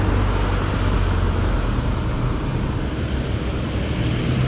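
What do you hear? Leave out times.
Road traffic with engines running steadily.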